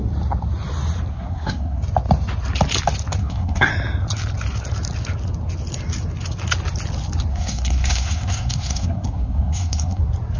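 A small dog chewing and tearing at something, with scattered crunching clicks and brief rustles over a low steady hum.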